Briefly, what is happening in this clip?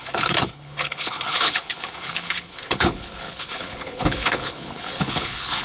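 A Nissan car's door being worked as the driver climbs out: a series of clunks and knocks with rustling between.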